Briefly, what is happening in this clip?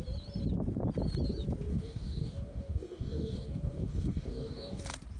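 Domestic pigeons cooing over and over in short rising-and-falling coos.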